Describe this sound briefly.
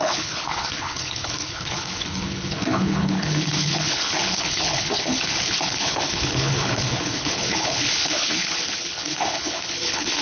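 Sliced shallots and garlic sizzling in hot oil in a non-stick frying pan, with a wooden spatula clicking and scraping as they are stirred.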